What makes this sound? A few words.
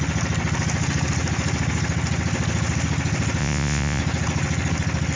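boat engine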